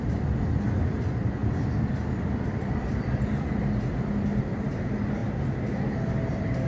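MTR M-Train (Metro-Cammell electric multiple unit) pulling into the platform, a steady rumble and running noise as it slows. A few short steady tones sound near the end as it comes to a stop.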